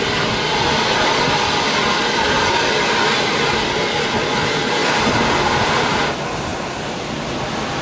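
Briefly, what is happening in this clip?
Hunslet 0-6-0 saddle-tank steam locomotive moving slowly, heard from the cab: a steady running rumble of wheels on track.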